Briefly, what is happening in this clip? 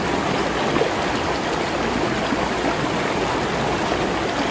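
Shallow river gurgling and rushing steadily over rocks and small rapids.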